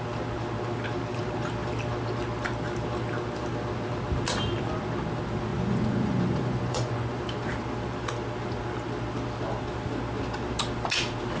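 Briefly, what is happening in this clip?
Close-up eating and drinking sounds: sips and swallows of water, chewing, and a few sharp clicks of glasses and hands on the table, over a steady low hum.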